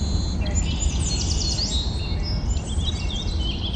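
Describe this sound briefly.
Birds chirping and singing in quick trills and short rising and falling notes over a steady low rumble of outdoor background noise.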